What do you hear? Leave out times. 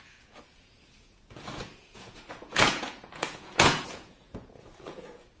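Brown paper mailer bag being torn open and crumpled by hand, with crackling rustles.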